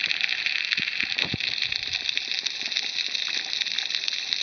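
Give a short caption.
Underwater crackle of snapping shrimp on a coral reef: a dense, steady fizz of countless tiny clicks.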